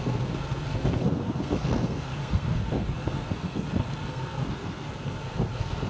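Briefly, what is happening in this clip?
Wind rushing over an action camera's microphone on a fast bicycle descent, with steady tyre and road noise.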